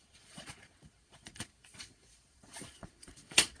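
A large hardcover omnibus being handled close to the microphone: faint scattered rustles and taps, with one sharp click shortly before the end.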